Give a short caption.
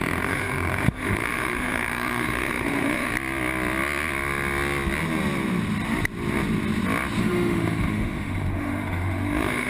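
Honda TRX450R quad's single-cylinder four-stroke engine racing on a motocross track, the revs rising and falling through acceleration and braking. There are a few sharp knocks along the way.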